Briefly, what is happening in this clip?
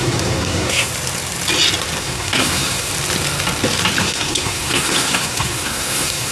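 Airline chicken sizzling as it sears directly over hot mesquite charcoal on a Weber kettle grill grate, a steady hiss. Scattered sharp clicks come from the metal tongs moving the pieces on the steel grate.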